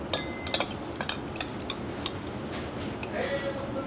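A metal spoon clinking against the sides of a glass measuring cup while stirring juice: a quick, uneven run of light clinks over the first two seconds or so, then it stops.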